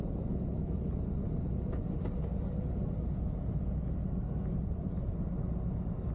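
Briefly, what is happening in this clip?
Harley-Davidson Road Glide Limited's V-twin engine.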